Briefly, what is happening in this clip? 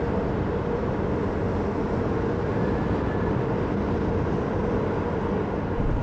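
Steady loud drone of heavy machinery: a constant low hum over a rumble.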